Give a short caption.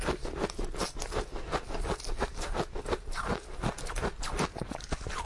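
Soft, powdery shaved ice being bitten and chewed close to a lapel microphone: a dense, rapid, uneven run of crunches.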